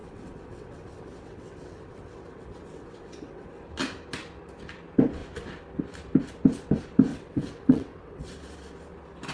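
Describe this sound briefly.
Squeegee and hands working a vinyl decal's transfer paper onto a pickup's sheet-metal door: irregular bursts of short scrapes and taps, grouped in clusters with pauses between, over a steady low hum.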